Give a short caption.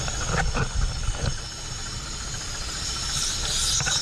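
An engine on a diving boat running steadily.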